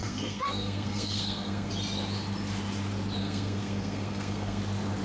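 Steady low electrical hum, with a short sharp squeak about half a second in and faint high chirps soon after.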